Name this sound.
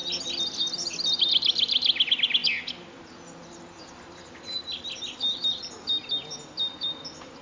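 bee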